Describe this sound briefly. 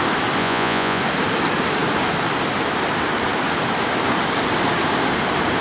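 Ocean surf breaking and churning over a rocky shore: a steady, even rush of water.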